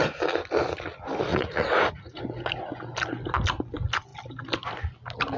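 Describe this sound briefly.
Biting into crispy fried chicken.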